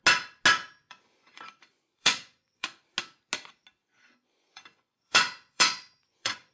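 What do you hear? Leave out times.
Blacksmith's hand hammer striking red-hot iron bar on an anvil, each blow with a bright metallic ring. The blows come in quick runs of about three to six, with pauses between the runs.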